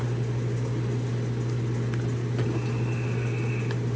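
Steady low hum of running machinery, with a few faint light clicks and a faint high tone that comes in about two and a half seconds in and stops a second later.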